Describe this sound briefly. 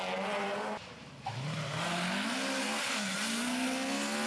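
Historic rally car engines revving hard, the pitch climbing and dropping again and again through gear changes as cars pass one after another.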